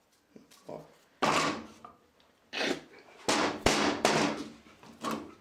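About six irregularly spaced wooden knocks and thumps as wooden pieces are handled and knocked against the workbench, each with a short ring in the small workshop.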